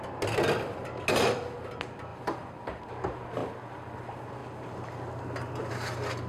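Metal baking sheet scraping and clattering against a wire oven rack as it is slid in and out, the loudest clatter about a second in, then several light knocks. A low steady hum sets in about three seconds in.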